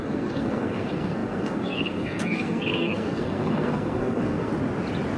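Steady outdoor background noise, with a few short bird chirps about two to three seconds in.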